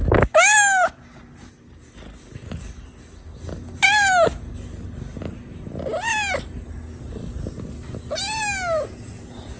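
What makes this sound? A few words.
cat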